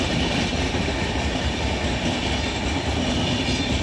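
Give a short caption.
Indian Railways passenger train of red coaches passing close by at speed: a steady rumble of wheels on rail with repeated clickety-clack over the rail joints.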